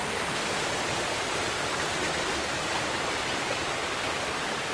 Plitvički Ljeskovac, Croatie - Plitvice lakes
Water falls, Plitvice lakes, Croatia, Zoom H6
Ličko-senjska županija, Hrvatska, 20 July 2019, ~12:00